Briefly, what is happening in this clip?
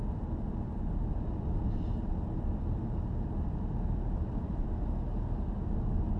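Steady road and engine rumble of a car at motorway speed heard from inside the cabin.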